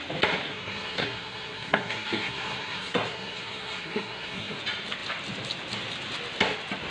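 Fish scaler rasping the scales off a red snapper: repeated scraping strokes over a steady hiss, with sharper scrapes at irregular intervals.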